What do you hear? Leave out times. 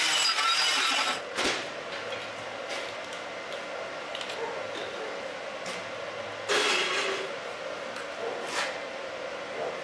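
Steel test plates and locking pliers clinking and knocking as they are handled and set up on a metal bench, a dozen or so separate sharp clinks.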